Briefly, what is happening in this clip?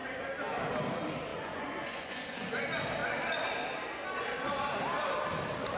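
Basketball game sounds in a gym hall.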